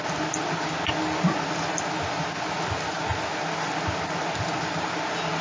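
Computer keyboard typing, faint and sparse, heard as a few short clicks over a steady hiss, with one sharper click about half a second in.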